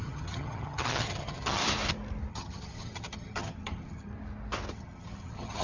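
Footsteps crunching in packed snow, a handful of uneven steps, over a steady low hum.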